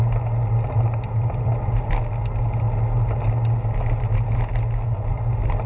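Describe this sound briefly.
Steady low rumble with scattered small clicks and rattles: a handlebar-mounted GoPro Hero 4 shaking as a bicycle rolls along a paved path.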